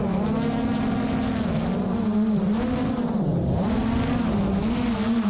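7-inch FPV quadcopter's Emax ECO 1700kv brushless motors and propellers buzzing in flight. The pitch wavers up and down, dips deeply about three seconds in, then climbs back.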